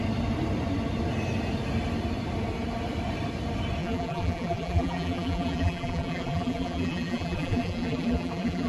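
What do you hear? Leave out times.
Canadian National train rolling past, a steady, unbroken noise of its cars and wheels on the rails.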